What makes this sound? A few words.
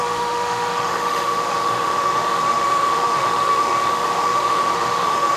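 milling machine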